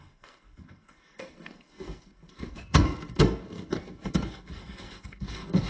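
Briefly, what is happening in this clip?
Irregular knocks and rattles of hands working under a stainless steel kitchen sink, lining it up and handling its plastic waste fitting.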